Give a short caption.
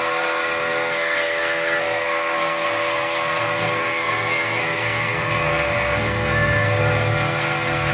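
Electric dog grooming clippers fitted with a #40 blade, running with a steady buzz as they shave hair from a dog's leg and paw.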